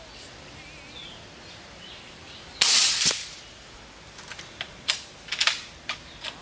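A suppressed .30 calibre Umarex Gauntlet II PCP air rifle fires one shot about two and a half seconds in: a sharp report with a second crack half a second later. Several sharp mechanical clicks follow over the next few seconds. Faint bird chirps can be heard before the shot.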